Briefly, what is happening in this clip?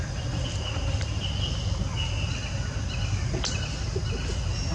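Forest ambience: short high chirping calls repeating over a low steady rumble.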